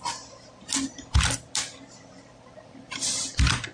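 A few faint, scattered clicks of a computer mouse and keyboard, about five in all, with quiet between them.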